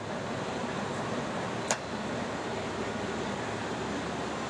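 Leblond Model NI heavy-duty lathe running steadily under power, its spindle turning at about 178 RPM. Two sharp clicks sound over it, about two seconds apart.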